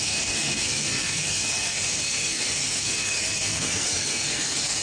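Automatic plastic spoon-and-fork packing machinery running: a steady, even hiss with a thin high whine over it.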